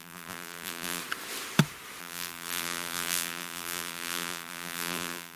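Rustling of a jacket against a clip-on microphone as the wearer moves, with scattered small clicks and one sharp knock about one and a half seconds in.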